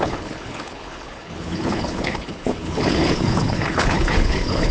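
Four-wheel-drive vehicle running over rough ground, with scattered knocks and clatter; the noise builds about one and a half seconds in.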